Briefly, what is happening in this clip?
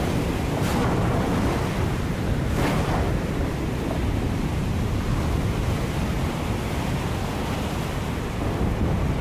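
Heavy rain falling in a steady hiss.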